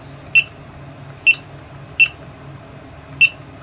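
Touchscreen HMI panel giving a short key-press beep each time its on-screen button is tapped, four quick beeps at uneven intervals.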